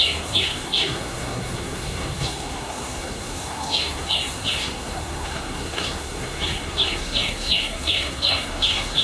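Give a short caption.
A bird calling.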